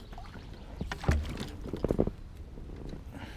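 Double-bladed paddle dipping into a slow river and water trickling off its blades as an inflatable PVC kayak is paddled, with a few light splashes in the middle.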